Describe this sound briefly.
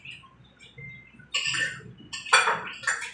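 Metal spoon and fork clinking and scraping against a ceramic plate while cutting up food, with about seven sharp clinks spread through.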